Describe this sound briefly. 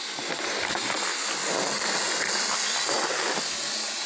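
Lima OO gauge Class 31 model diesel locomotive running along the track, a little noisy.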